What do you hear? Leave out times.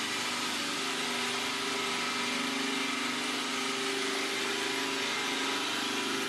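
Stone polishing machine running steadily: an even motor hum with a constant hiss over it.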